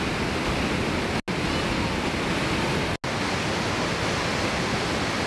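Steady rushing roar of the Afqa waterfall, cutting out for an instant twice, about one and three seconds in.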